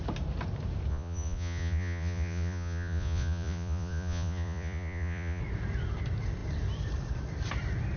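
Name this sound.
bird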